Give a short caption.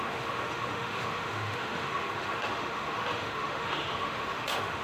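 Omelette frying in plenty of hot oil in a kadai, sizzling steadily.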